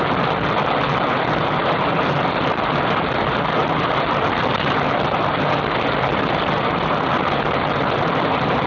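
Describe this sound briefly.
Steady engine and tyre noise inside a car cruising at highway speed, heard in the cabin.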